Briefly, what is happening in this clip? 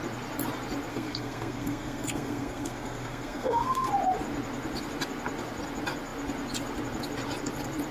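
Close-up eating sounds: soft chewing and small scattered clicks from wooden chopsticks working noodles in a paper takeout box, over a steady low hum.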